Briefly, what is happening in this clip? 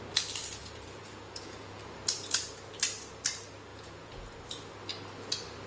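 Crisp fuchka (pani puri) shells cracking and crunching: a string of short, sharp crunches.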